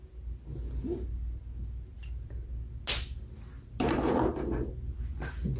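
Handling noise at a desk: a single sharp click about two and a half seconds in, then about a second of rustling and shuffling, with fainter rustles on either side.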